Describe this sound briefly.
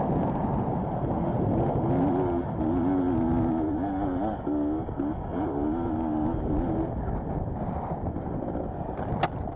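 Enduro dirt bike engine revving up and down again and again with the throttle as it is ridden over a rough dirt trail, heard from the bike.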